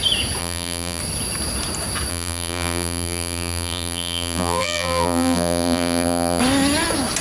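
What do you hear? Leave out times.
A kitten meowing faintly.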